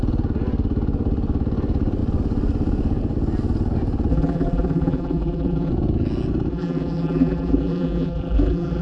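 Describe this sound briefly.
Dirt bike engine running as it is ridden, heard close up from the rider's helmet.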